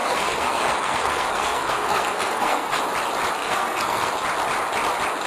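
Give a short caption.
Audience applauding, loud and steady, a dense sound of many hands clapping.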